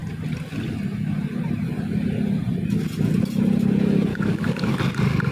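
A distant engine's low hum swells to its loudest about three and a half seconds in and then eases off, with a few faint light clicks over it.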